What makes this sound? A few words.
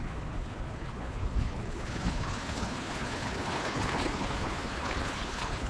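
ocean waves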